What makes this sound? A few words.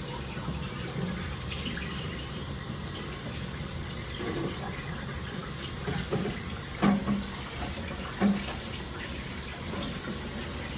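running water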